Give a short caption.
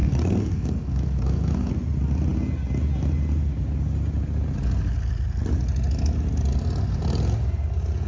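Harley-Davidson touring motorcycles' V-twin engines idling and running at low speed, a deep, steady rumble.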